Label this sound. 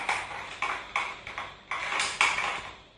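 cat toy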